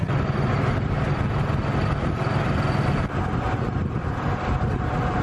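Golf cart driving along a paved road: a steady, loud rumble of running gear and road noise.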